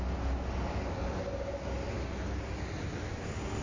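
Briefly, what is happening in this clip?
Heavy road traffic rumbling steadily.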